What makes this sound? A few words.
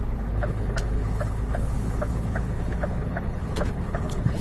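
truck engine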